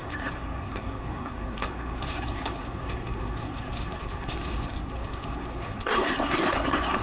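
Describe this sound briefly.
Salad spinner whirling wet shredded cabbage.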